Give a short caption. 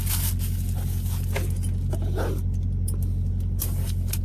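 Steady low drone of an idling truck engine heard inside the cab.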